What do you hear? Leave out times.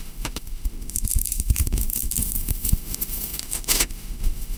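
Sunflower seeds being cracked open and shelled between the fingers, very close to the microphone: scattered sharp cracks of the husks and short spells of crisp crackling.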